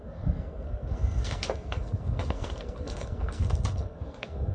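Small hard-plastic toy accessories being handled and set down on a table: a run of irregular light clicks and taps.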